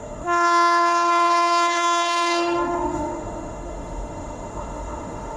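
Horn of an Indian Railways WAP-7 electric locomotive: one long two-tone blast of about three seconds, starting about half a second in, with the lower tone lasting a little longer. The rumble of the approaching train runs underneath.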